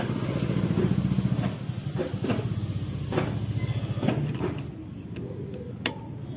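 Short metal clicks and taps from fitting a speedometer cable into the front wheel hub's drive, over a steady low rumble and hiss that stops about four seconds in. One sharp click comes about five and a half seconds in.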